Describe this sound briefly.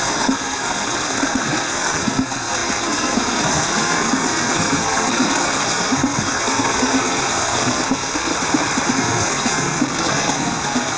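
Water pouring from a wooden trough onto a small wooden water wheel and splashing as the wheel turns: a steady rush of falling water with brief louder splashes scattered through it.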